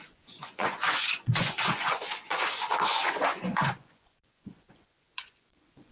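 Irregular rustling and scraping handling noise for about four seconds, then near quiet broken by a few faint clicks.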